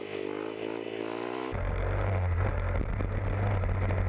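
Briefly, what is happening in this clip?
Dirt bike engine revving up and falling back again and again while riding, its pitch rising and dropping through the gears.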